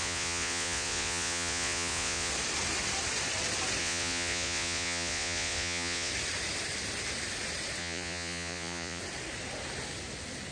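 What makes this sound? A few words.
water wall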